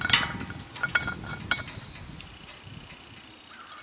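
A few light metallic clicks and clinks as the cap of an aluminium fuel bottle is unscrewed and the bottle is handled, the sharpest about half a second in. After two seconds only faint handling sounds follow.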